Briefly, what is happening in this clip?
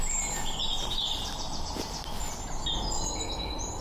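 Woodland birdsong: several birds chirping and trilling.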